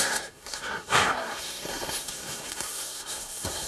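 Sandpaper rubbed by hand along the side of a cast-iron hand plane body: quick strokes that stop about half a second in. Fainter rubbing and handling follow, with one louder swish about a second in.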